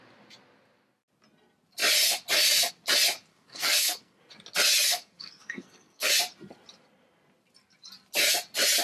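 Aerosol spray paint can hissing in short bursts, about eight quick sprays of a few tenths of a second each, with short pauses between them.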